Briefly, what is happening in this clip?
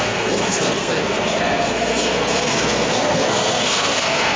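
Indistinct voices echoing in an indoor ice rink, mixed with the scrape of skates and the clack of hockey sticks on the ice.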